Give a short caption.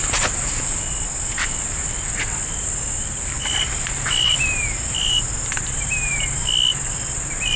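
Night insects trilling, a faint, steady, high-pitched unbroken tone.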